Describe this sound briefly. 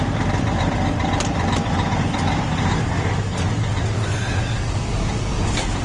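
Old Peterbilt semi truck's diesel engine idling while it warms up. The owner says it runs a little rough when cold. A few clicks come from the cab door being opened.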